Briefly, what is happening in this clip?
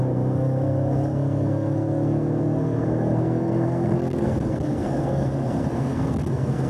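A 2017 Camaro SS 1LE's 6.2-litre V8 accelerating in third gear, its pitch rising.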